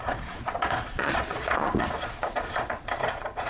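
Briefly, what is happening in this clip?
Metal tool and parts clicking and scraping on a bicycle crankset as the self-extracting cap is unscrewed from a Rotor crank.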